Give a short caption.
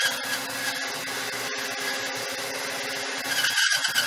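Bandsaw cutting through a glued-up block of wood, its blade giving a loud, steady high-pitched squealing whine.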